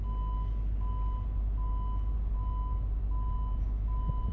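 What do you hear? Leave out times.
JLG 150HAX boom lift's alarm beeping at a steady, even pace over the low running hum of the machine.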